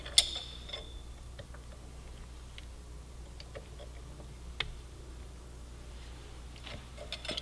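Sparse metallic clicks and ticks from a chain press tool and wrench as the tool's drive screw is turned to press the side plate onto a motorcycle chain's master link. One sharper clink with a brief ring comes about half a second in, faint single ticks follow, and a quicker run of ticks comes near the end.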